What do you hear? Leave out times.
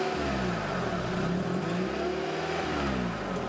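A car engine idling steadily.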